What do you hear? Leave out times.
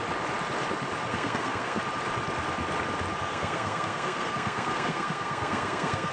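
Yardmaster effluent stirrer running, its electric motor giving a steady high whine over the rushing and churning of the slurry it is stirring in the tank.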